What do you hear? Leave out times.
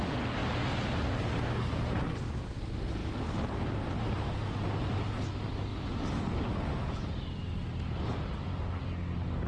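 SMC Barossa 250 quad's 250 cc twin-cylinder engine running under way, with wind rushing over the microphone.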